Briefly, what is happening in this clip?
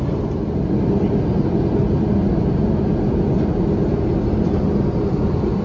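Steady cabin noise of an Airbus A350-900 in flight, heard inside the cabin. It is an even, deep rush of airflow and the Rolls-Royce Trent XWB engines.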